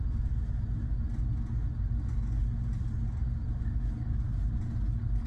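GE U40 diesel-electric locomotive's engine running steadily under power, heard from inside the cab while the train is moving: a loud, constant deep drone with faint clicks from the running gear.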